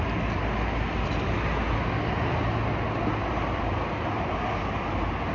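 Steady hum of road traffic, an even wash of noise with no single event standing out.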